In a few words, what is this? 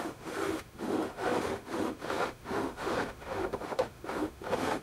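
stick scraping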